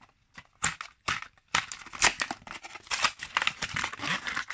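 Clear plastic blister of a Hot Wheels card pack being peeled and torn open by hand: a run of irregular crackling and crinkling of stiff plastic and card that starts about a second in.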